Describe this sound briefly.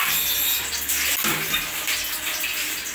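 Kitchen noise: a steady hiss with scattered clinks and knocks of pots and utensils.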